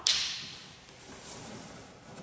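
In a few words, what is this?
toolbox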